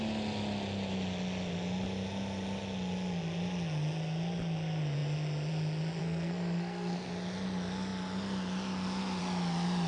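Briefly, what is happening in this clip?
Limited pro stock pulling tractor's turbocharged diesel engine running flat out on a pull.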